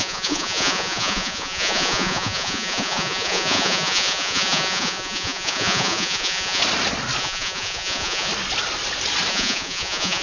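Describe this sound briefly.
Swimming-pool water lapping and splashing close to the microphone.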